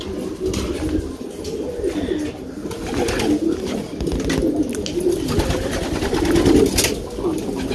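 Domestic pigeons cooing, a low wavering coo repeated over and over.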